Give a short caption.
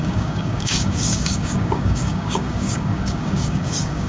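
Folded origami paper crinkling and crackling faintly as hands handle and shape it: a few short sharp crackles scattered through, over a faint steady low hum.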